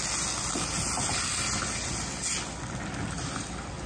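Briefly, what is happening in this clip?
Wooden spatula stirring and scraping ground meat, vegetables and refried beans in a stainless steel saucepan, with irregular knocks of the spatula against the pan and a soft sizzle from the filling.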